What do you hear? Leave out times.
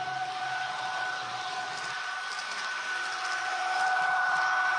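Sound decoder in an H0-scale model of an ÖBB 1116 Taurus electric locomotive playing its running sound through the model's small speaker: a steady two-note electric whine over a hiss.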